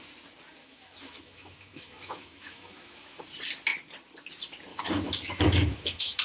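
Scattered clicks, taps and knocks of small objects being handled in a room, sparse at first and then a louder cluster of clatter and soft thuds from about four and a half seconds in.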